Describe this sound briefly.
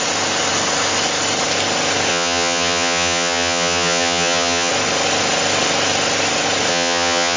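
Myford Super 7 CNC lathe parting off: the three-phase spindle motor runs steadily while the parting tool cuts into the spinning workpiece, giving an even, high hiss over a steady machine hum.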